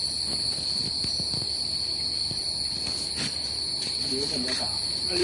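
Crickets chirring in a steady, unbroken high-pitched drone, with faint voices talking in the background about four and a half seconds in.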